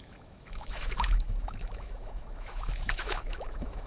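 Shallow water sloshing and splashing in irregular surges as someone wades through it, over a low rumble.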